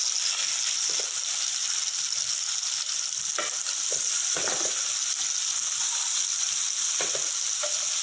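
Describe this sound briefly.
Sliced onions sizzling in hot oil in a nonstick frying pan, stirred with a wooden spatula that scrapes and knocks against the pan now and then.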